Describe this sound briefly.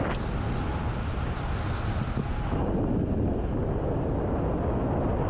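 Wind rushing over the microphone while descending under an open parachute canopy.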